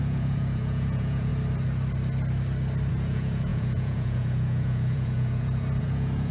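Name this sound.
UTV engine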